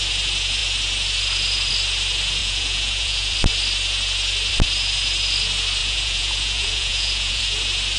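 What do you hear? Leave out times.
A night insect chorus: crickets trilling in a steady, shrill band over a low steady hum. About fourteen sharp clicks are scattered through it at uneven gaps, some coming in quick twos and threes.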